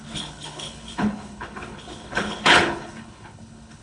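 A door being opened and swinging shut, with a few lighter knocks and one loud bang a little under three seconds in as it closes.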